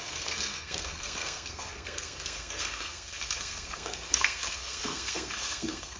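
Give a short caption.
White granules pouring from a plastic packet into a plastic jar, with soft rustling and crinkling of the packet.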